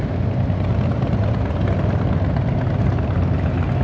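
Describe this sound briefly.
Engines of a line of touring motorcycles riding past one after another, a loud steady rumble whose pitch shifts as each bike goes by.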